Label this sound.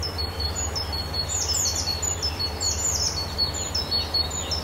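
songbird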